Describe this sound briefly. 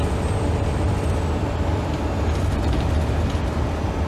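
Scania L94UB single-deck bus's rear-mounted diesel engine running steadily at road speed, with tyre and road noise, heard from inside the passenger saloon.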